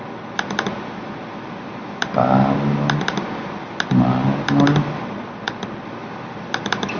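Scattered single clicks of computer keys, a dozen or so spread over several seconds rather than continuous typing, with a voice speaking briefly twice near the middle.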